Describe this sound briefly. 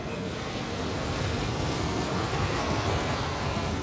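Heavy storm waves crashing over a seawall and breaking into spray.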